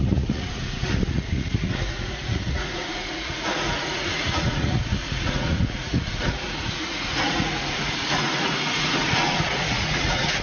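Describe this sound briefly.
Rio Grande Southern #20, a 4-6-0 steam locomotive, rumbles unevenly as it creeps along.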